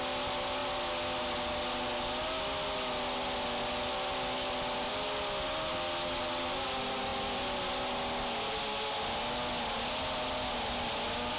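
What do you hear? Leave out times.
Brushless motors and propellers of a QAV250 racing quadcopter, heard from its onboard camera.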